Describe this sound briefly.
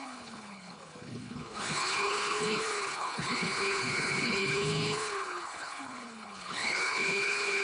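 A handheld power tool's motor switched on in short bursts.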